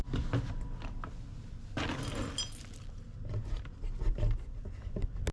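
A hand scooping dry dog kibble out of a storage bin: the pellets rattle and clink in short irregular bursts, with a few sharp knocks. Near the end it cuts off abruptly to a steady low background hum.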